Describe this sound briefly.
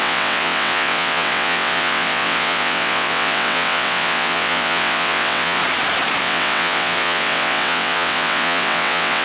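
Small waterfall cascading over stepped rock ledges into a shallow creek: a steady, even rush of water.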